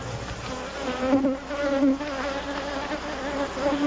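Honeybees buzzing at the hive, a wavering wing-beat hum that comes in about a second in and grows louder near the end.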